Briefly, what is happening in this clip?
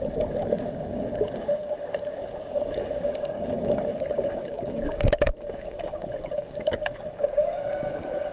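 Underwater sound through a camera housing.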